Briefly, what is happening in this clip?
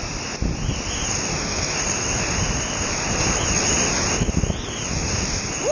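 Loud, steady rush of flooded whitewater rapids churning around a kayak, heard close up at the boat's bow.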